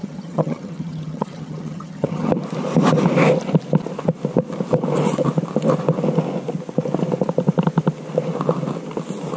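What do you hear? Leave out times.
Close-up handling noise.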